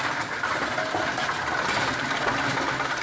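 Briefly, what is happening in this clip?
Plastic lumps grinder crushing a load of hard plastic lumps fed into its hopper: dense crunching and cracking over the running machine.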